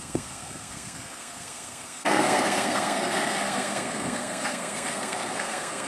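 A faint low vehicle rumble, then, about 2.1 s in, a sudden jump to the loud, steady rumble and rattle of a heavy tipper lorry's diesel engine running close by.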